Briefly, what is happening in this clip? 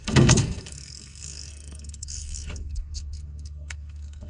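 Handling sounds as a bass is reeled in from an aluminum boat.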